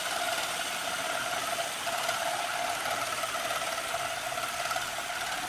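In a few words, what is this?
wood lathe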